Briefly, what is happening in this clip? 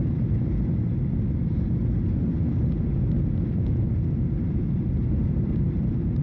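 Steady cabin noise inside a Boeing 737-800 on its landing approach: a loud, even low rumble of its CFM56-7B engines and the airflow, with no change in pitch or level.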